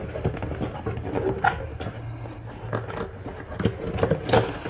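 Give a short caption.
Hands opening and handling a white paperboard product box: irregular scrapes, taps and rustles of cardboard flaps and a paper instruction sheet.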